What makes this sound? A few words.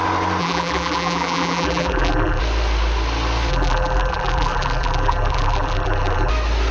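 car engine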